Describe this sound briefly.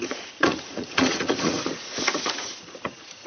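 A kayak being handled and paddled in shallow water: many irregular knocks and scrapes of hull and paddle, with water sloshing.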